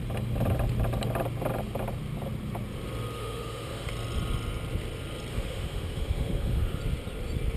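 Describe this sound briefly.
Wind buffeting the microphone in a steady low rumble.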